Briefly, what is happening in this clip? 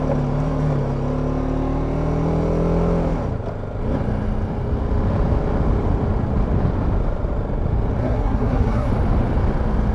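BMW G310 GS single-cylinder motorcycle engine running under way.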